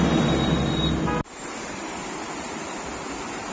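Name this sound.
stream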